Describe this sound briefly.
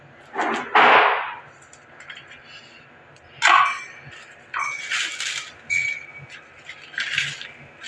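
Kitchen food-prep handling noises: a small knife cutting cauliflower on a plastic chopping board and a plastic bag crinkling, heard as scattered clicks, knocks and rustles.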